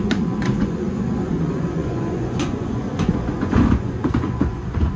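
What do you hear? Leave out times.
Footsteps and handling knocks inside a boat's wooden cabin interior: scattered clicks and light knocks over a low rumble.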